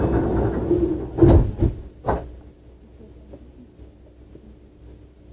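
Sliding doors of a JR 315-series electric train closing at a station stop: platform noise, then three heavy thuds about one to two seconds in as the doors shut. The outside noise is then cut off, leaving a quiet steady hum inside the standing car.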